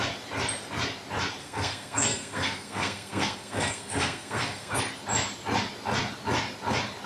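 Four-colour flexo printing and die-cutting machine for paper cup blanks running at speed. It makes an even rhythm of hissing strokes, about two and a half a second, as the die-cutting punch cycles.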